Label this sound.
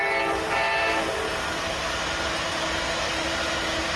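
train horn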